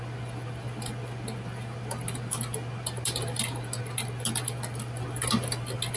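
Typing on a computer keyboard: a run of quick, irregular key clicks starting about two seconds in.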